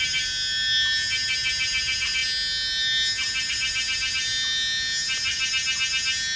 環湖路一段, Daxi Dist., Taoyuan City - Cicada and bird sound
Cicada and bird sound, Traffic sound
Zoom H2nMS+XY
Taoyuan City, Taiwan, 9 August 2017, 18:05